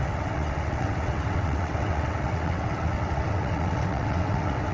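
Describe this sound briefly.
Tractor-powered wheat thresher running steadily at working speed: the tractor engine and the threshing drum make one continuous machine sound.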